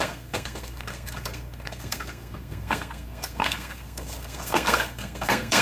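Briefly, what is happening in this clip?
Plastic covers of an HP laser printer being fitted back on by hand: scattered sharp clicks and knocks as the panels are pressed and their tabs snap into place.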